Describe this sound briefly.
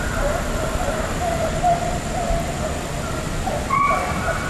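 A pack of deer hounds baying in the distance during a chase: many overlapping cries, with a few sharper, higher yelps among them.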